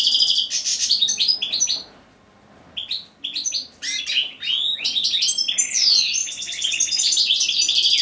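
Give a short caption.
A caged songbird sings two long, rapid phrases of twittering trills and chirps.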